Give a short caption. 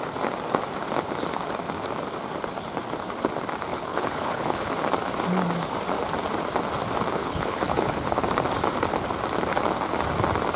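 Steady rain falling, with scattered ticks of single drops.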